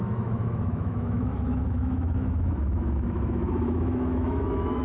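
Loud, deep rumbling drone from a concert sound system, with thin high tones sliding upward near the end.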